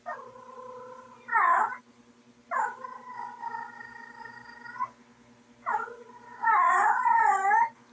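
Female cat in heat calling: three drawn-out yowls of about two seconds each. The middle one holds a steady pitch; the first and last swell at the end into a loud, wavering wail.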